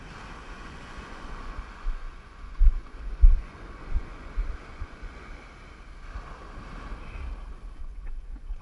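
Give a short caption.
Ocean surf breaking and washing up a sand beach.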